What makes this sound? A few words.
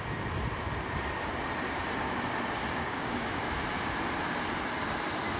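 vehicle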